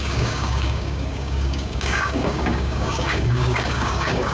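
Metal spatula stirring chicken curry in a kadai, scraping the pan over a steady sizzle as freshly added sour curd is mixed into the frying masala, with a sharp clink against the pan about two seconds in.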